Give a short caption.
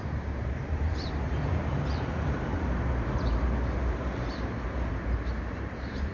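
Low engine hum of passing traffic that rises and falls in pitch.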